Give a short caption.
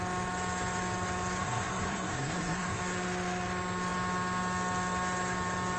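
Electric motor and propeller of a small FPV radio-controlled plane running steadily at high throttle, heard from the onboard camera over rushing air.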